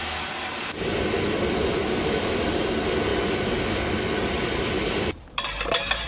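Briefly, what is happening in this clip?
Forge fire being lit.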